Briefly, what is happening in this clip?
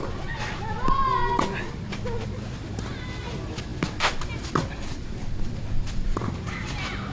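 Tennis balls struck with a Head Extreme MP 2022 racket during a baseline rally.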